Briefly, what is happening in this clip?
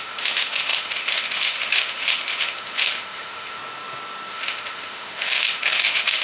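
Plastic 3x3 Rubik's cube layers being turned quickly by hand.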